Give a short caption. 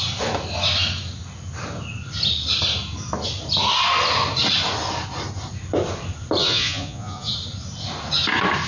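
A knife sawing through the crusts of a stack of white sandwich bread on a wooden cutting board: short rasping strokes with a few sharp knocks of the blade and bread on the board.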